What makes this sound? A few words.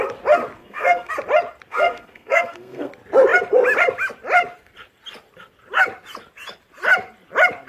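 dog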